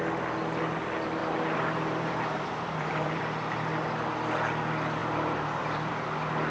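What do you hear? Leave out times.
Two-bladed Pitts S-2 Special aerobatic biplane droning overhead.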